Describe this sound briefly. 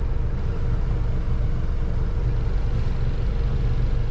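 Bus driveline heard from the driver's cab: a steady low rumble with a constant hum while the bus waits in traffic.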